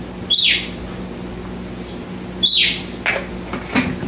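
A bird calling: a short, high chirp that sweeps downward, heard twice about two seconds apart, with a couple of light clicks after the second call.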